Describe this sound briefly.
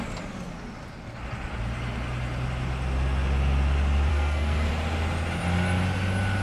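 12-valve Cummins 5.9 L inline-six diesel pulling hard at full throttle through the gears, heard from inside the truck's cab. The sound breaks briefly at three gear changes, and in each gear the engine note climbs while a high turbo whistle rises and levels off.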